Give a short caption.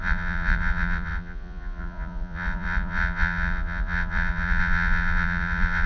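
A tug's engines and deck machinery run with a steady drone, under fluttering wind and sea noise on the microphone.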